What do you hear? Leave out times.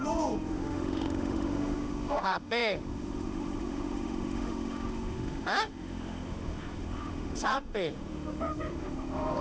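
Yamaha WR155R's single-cylinder engine running steadily at cruising speed.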